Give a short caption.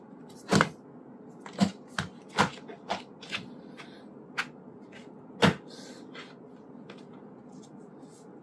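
Irregular clicks, taps and light knocks as a tablet is handled and fitted into a hard plastic flip case and the cover is folded, over a faint steady hum of room tone.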